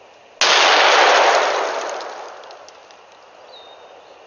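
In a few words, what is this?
gunshot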